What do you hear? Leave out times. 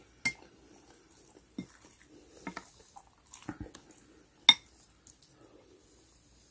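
A spoon clicking and scraping against a food tray while eating, with two sharp clinks.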